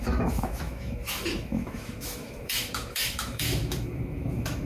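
A few separate sharp clicks and knocks as a saucepan of water is handled and set down on the grate of a gas hob, with the burner being lit.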